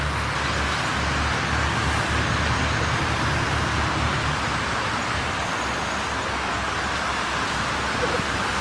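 Outdoor ambience: a steady hiss with a low engine rumble that stops about four and a half seconds in, and faint high-pitched chirps now and then.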